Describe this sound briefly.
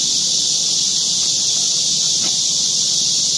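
Steady high-pitched insect chorus: a dense, unbroken buzzing that doesn't let up.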